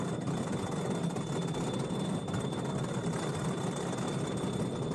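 The chain lift of a Custom Coasters International wooden roller coaster pulling the train up the lift hill. It makes a steady mechanical rattle with rapid clicking, and a thin high tone runs under it.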